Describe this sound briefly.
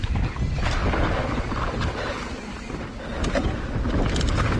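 Wind buffeting the microphone during a mountain bike ride, over the noise of knobby tyres on a dirt trail and scattered clicks and rattles from the bike.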